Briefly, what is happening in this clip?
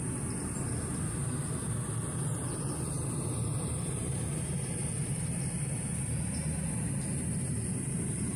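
A steady low rumble like an engine running, with a constant high hiss above it.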